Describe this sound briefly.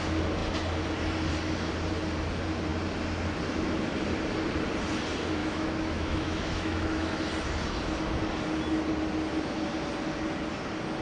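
Boeing 767-300ER airliner on final approach, its jet engines giving a steady rumble with a constant hum.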